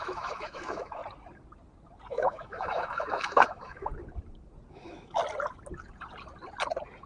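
Pond water splashing and sloshing as dead wooden branches are pushed and shifted in the shallows, in three bouts with a few sharp knocks.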